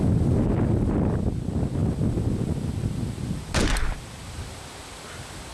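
A single loud revolver shot, a sharp double crack about three and a half seconds in. Before it, wind rumbles on the microphone.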